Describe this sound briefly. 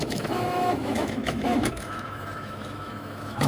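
Cricut cutting machine cutting a vinyl design. Its motors whine in repeated rising and falling glides as the blade carriage and mat shuttle back and forth, with a few clicks along the way.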